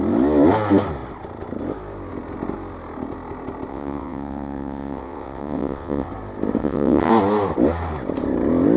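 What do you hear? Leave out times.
Enduro motorcycle engine revving again and again in short bursts.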